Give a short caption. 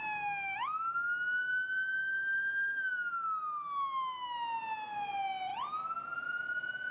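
Fire truck sirens. One holds a steady high note.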